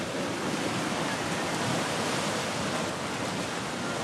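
A swollen, muddy river in flood rushing and churning against a bridge: a steady, loud rush of turbulent water.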